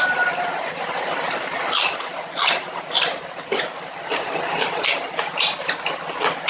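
Close-up eating sounds: biting and chewing crisp raw vegetables, a string of irregular sharp crunches, loudest about two to three seconds in.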